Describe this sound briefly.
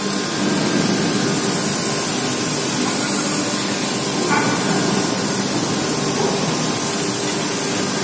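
Steady plant noise of a steel melt shop during a furnace tap of molten metal into a ladle: a continuous loud hiss over a steady low machinery hum.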